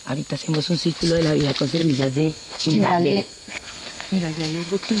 Unnamed Road, Vda. El Trebol, Puerto Guzmán, Putumayo, Colombia - Chingalé en La Sinita
LA SINITA, donde la SIlvicultura es boNITA, silvicultura regenerativa, paisaje sonoro y poética del ciclo de vida del Chingalé, desde su semilla.
April 2018